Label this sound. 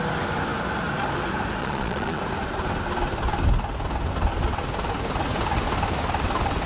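truck engine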